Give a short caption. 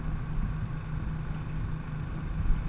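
A small engine running steadily, a low even hum typical of a gold suction dredge's motor, under the rush and splash of shallow river water around an inflatable boat being waded and towed through the current.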